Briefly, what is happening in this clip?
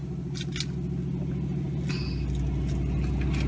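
A huge truck's engine running nearby, heard from inside a car, as a steady low note that grows steadily louder. A few faint clicks sound over it.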